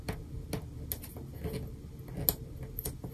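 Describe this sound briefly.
Scattered small clicks and taps of fingers and fingernails on a paper sticker and planner page as a crooked sticker is peeled up and pressed back down.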